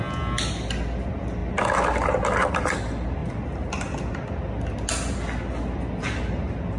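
Electric hair clipper buzzing, switched off with a click about half a second in. Then comes a burst of plastic rattling and a few sharp clicks as its guard comb is handled and clipped on.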